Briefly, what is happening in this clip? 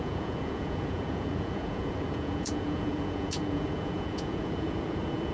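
Steady cockpit noise of a Boeing 747-400 during engine start.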